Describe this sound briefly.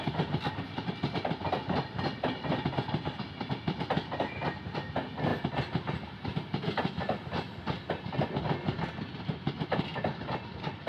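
Coaches of a Duranto express train passing close by at speed: a dense, rapid clickety-clack of wheels over rail joints over a steady rushing rumble.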